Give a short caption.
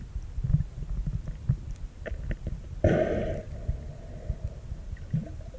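Muffled underwater rumbling and gurgling of water moving around a submerged camera.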